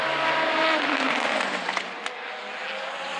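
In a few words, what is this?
race car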